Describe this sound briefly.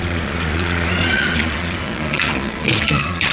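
Live fish thrashing and splashing in shallow water in a plastic tub, over a steady trickle of water.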